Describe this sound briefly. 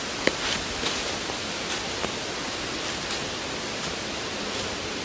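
Footsteps rustling and crackling through dry fallen leaves, with sharp snaps, over a steady background hiss of the woods.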